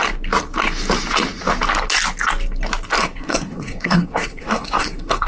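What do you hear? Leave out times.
Close-miked crunching and chewing of a spicy chicken drumstick: irregular wet bites and crackles of the coating, with no words.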